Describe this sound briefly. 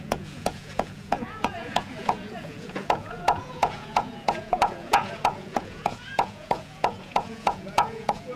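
Wooden pestle pounding dried ingredients in a wooden mortar.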